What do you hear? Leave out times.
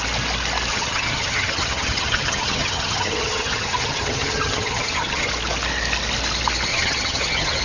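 Steady rush of running water.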